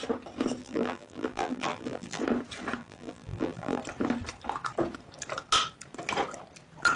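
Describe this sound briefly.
Terracotta clay pot pieces being bitten and chewed close to the microphone.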